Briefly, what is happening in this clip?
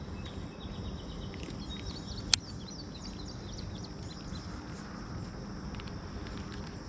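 Steady insect chorus, a high even buzz.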